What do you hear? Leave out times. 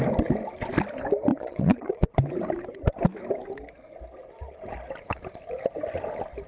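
Pool water heard from under the surface: muffled gurgling and sloshing as a swimmer in a float ring moves their arms and legs.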